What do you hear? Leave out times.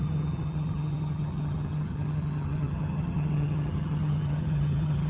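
Two DB class 218 diesel-hydraulic locomotives working in multiple, pulling an Intercity train as they accelerate: a deep engine drone that grows steadily louder as they approach. A high whine climbs slowly in pitch.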